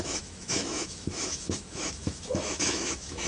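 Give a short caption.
Pen or marker writing on paper.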